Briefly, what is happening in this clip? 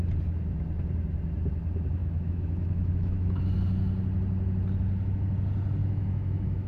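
Truck engine heard from inside the cab, pulling steadily under load with a deep drone.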